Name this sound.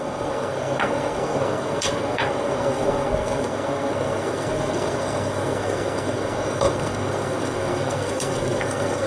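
stirring pot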